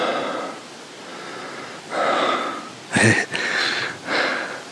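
A person's breathing close to the microphone: several heavy breaths about a second apart. There is a short bump about three seconds in.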